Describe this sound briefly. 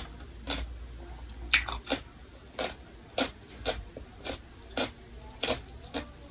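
Close-miked eating sounds: chewing and mouth-smacking on grilled chicken and steamed cabbage eaten by hand.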